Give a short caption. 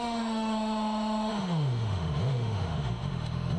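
Suzuki GSX-R sportbike's inline-four engine revved hard again and again during a burnout.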